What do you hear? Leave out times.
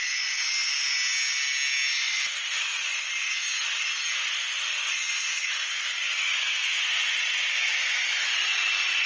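Angle grinder with a cutoff wheel cutting through a round metal bar clamped in a vise. A few knocks of handling come first.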